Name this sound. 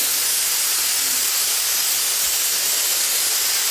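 spray gun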